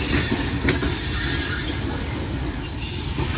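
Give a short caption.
Steel wheels of a freight train's covered wagons rumbling past on the rails, with squeals and clanks coming and going.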